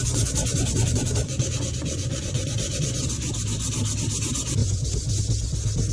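Sandpaper rubbed by hand along a zebra wood axe handle in quick back-and-forth strokes, a steady rasping scrub.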